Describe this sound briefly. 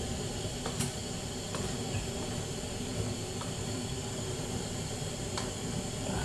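Diced meat sizzling with a steady hiss in a large aluminium pot while a wooden spoon stirs it, with a few sharp knocks of the spoon against the pot.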